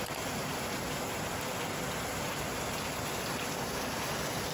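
Heavy rain falling steadily, an even hiss with a few sharper single drop hits.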